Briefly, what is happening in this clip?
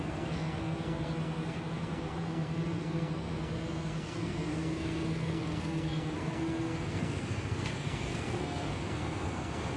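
Road traffic with motorbikes and auto-rickshaws passing.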